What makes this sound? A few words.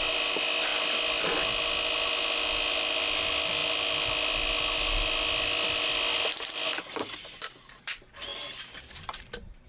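nail gun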